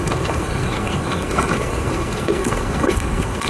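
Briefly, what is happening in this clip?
Bare hands digging and squeezing wet mud and breaking up cracked clay.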